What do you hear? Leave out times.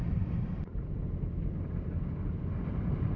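Strong sandstorm wind blowing over the microphone: a low, uneven rumble that rises and falls.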